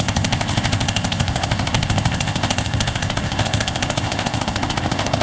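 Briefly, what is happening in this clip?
Single-cylinder diesel engine of a walking tractor running under load as it pulls a disc plough through soil, with a loud, fast, even exhaust beat.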